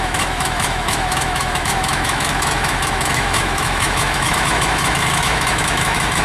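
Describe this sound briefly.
Volkswagen Beetle's air-cooled flat-four running after its first start in a year and a half. It runs at a raised speed.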